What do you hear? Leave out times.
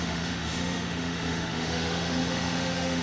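Caterpillar 340D2 L hydraulic excavator's diesel engine running at steady high revs while loading coal.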